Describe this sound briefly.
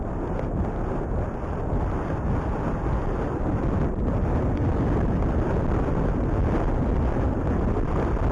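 Wind buffeting a helmet-mounted camera's microphone as the horse moves along, a loud steady rumble.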